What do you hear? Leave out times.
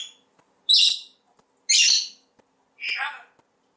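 African grey parrot calling.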